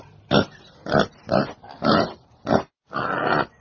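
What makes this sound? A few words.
wild boar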